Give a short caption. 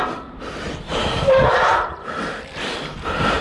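An obstacle racer's hard, repeated breathing close to the microphone, mixed with scattered knocks and rustles.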